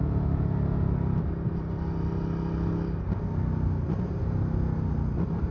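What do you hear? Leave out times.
Stock exhaust of a 2023 Indian FTR Sport's 1,203 cc V-twin heard onboard while riding: it cruises steadily.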